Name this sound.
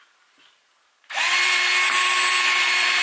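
cordless drill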